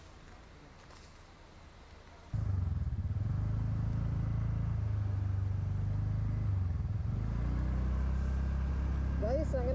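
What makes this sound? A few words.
scooter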